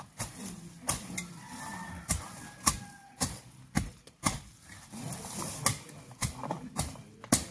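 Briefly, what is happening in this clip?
Machete chopping through dry grass and weeds at ground level.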